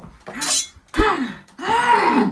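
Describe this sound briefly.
A man's wordless hooting, mimicking a monkey: several hoots in a row that each rise and fall in pitch, with a few sharp knocks in between.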